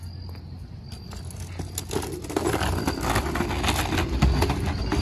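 Kick scooter wheels rolling over a concrete sidewalk as a child pushes off and rides: a rumbling hiss with scattered clicks that grows louder from about two seconds in.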